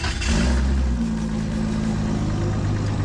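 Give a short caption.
Big-turbo 2JZ inline-six of an 1800 hp MK4 Toyota Supra running loud and uneven, heard from inside the cabin.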